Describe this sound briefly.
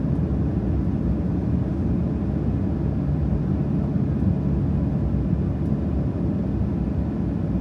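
Steady cabin drone of a Boeing 737-800 holding on the runway with its CFM56 engines at idle, heard from inside the passenger cabin, with a faint steady high tone over it.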